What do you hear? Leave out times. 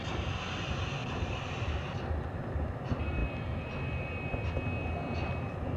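Steady rumble of a gauge 0 model train's wheels rolling on the rails, heard from a camera riding on the train.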